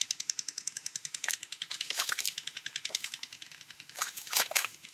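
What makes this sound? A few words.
fish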